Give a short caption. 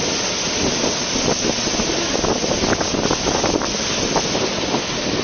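Bhairavakona waterfall, swollen by heavy rains, crashing into its plunge pool: a loud, steady rush of falling water.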